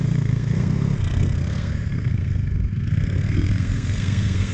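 Engines of off-road motorbikes and quad bikes being ridden around close by, running continuously with a wavering engine note.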